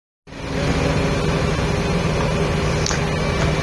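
A large engine idling with a steady, even hum, cutting in suddenly about half a second in.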